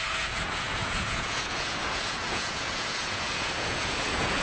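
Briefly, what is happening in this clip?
Electric angle grinder with a cutting disc running at full speed, cutting blue PVC pipe with a loud hiss.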